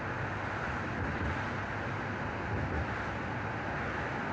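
Stuttgart Stadtbahn DT8 light-rail car running at speed, a steady rolling and running noise with a few soft low bumps, heard from inside the passenger compartment.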